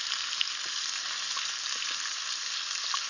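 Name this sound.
frying pork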